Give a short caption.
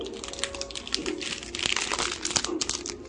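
The plastic wrapping of a rice cake crinkling and crackling as it is handled and opened.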